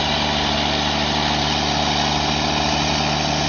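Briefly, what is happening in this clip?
Ford TW25's six-cylinder turbo diesel working hard under the load of a four-furrow plough, running steadily through a straight-pipe exhaust.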